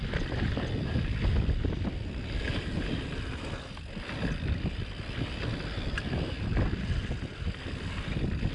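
Mountain bike riding down a rough dirt singletrack: tyres rumbling over the dirt and the bike rattling over bumps, with wind rushing on the microphone.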